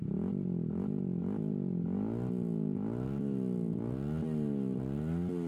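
Yamaha WR single-cylinder motorcycle engine breathing through its hollowed-out (bobok) stock muffler. It runs near idle at first, then is revved in repeated quick throttle blips about once a second.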